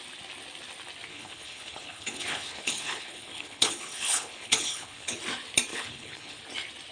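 Paneer cubes being stirred into spinach gravy cooking in a metal pan: a steady sizzle, then from about two seconds in, repeated scrapes and knocks of the stirring spoon against the pan.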